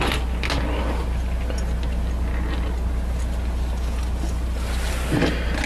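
A few faint light clicks in the first second as wooden storm matches are set down on a plastic cutting mat, then a steady low background hum.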